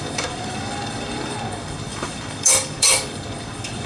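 A wrench clinking on a carburetor fuel-line fitting as it is snugged up by hand: a few light ticks, then two sharp clinks about a third of a second apart near the end.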